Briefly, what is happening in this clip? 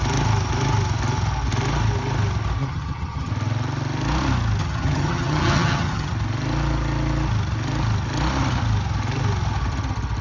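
Honda JL 110cc single-cylinder four-stroke motorcycle engine running on a stand.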